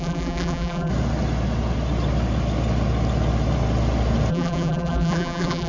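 Straw reaper pulled and driven by a John Deere 5210 Gear Pro tractor, running steadily as it cuts stubble and blows the straw into a trolley: a continuous machine drone over a broad rushing noise. The tractor's engine is quiet under the reaper's noise.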